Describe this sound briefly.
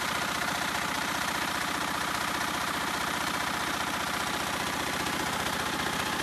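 Lister ST-1 single-cylinder diesel engine running steadily with a knocking beat, driving a 4 kW Brush generator.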